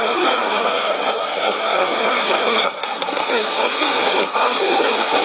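Shortwave AM broadcast of a voice talking, played through a Sony portable receiver's speaker and half buried in a steady hiss of static. The signal fades briefly a little past two and a half seconds in.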